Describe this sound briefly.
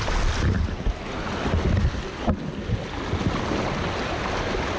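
A pickup's front tire pushing through shallow, flowing floodwater on a bridge deck, water splashing and rushing along the side of the truck.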